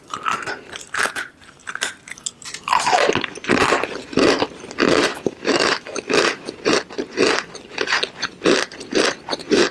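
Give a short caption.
Biting and chewing dry chunks of edible clay: a dense run of crisp crunches.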